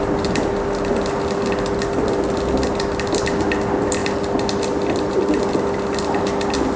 Via Cavallotti, Pavia, Italy - The Silent City I - rain, generator, steps
a very silent Sunday downtown. ligth rain from a gutter mixed with a closeby electric generator, hypnotic sound, few steps in the grey ambience.